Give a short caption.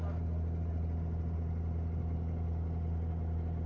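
Wooden abra water taxi's inboard diesel engine running steadily under way, a loud unchanging low hum, heard from aboard the boat.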